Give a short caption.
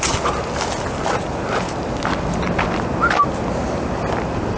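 Footsteps of a person and a leashed dog walking over a leaf-strewn dirt path, a run of small irregular clicks and rustles.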